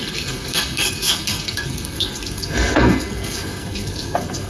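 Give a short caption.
Kitchen sounds: light scattered ticks and drips.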